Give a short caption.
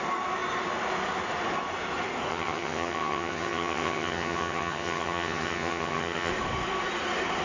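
A train running past, loud and steady throughout.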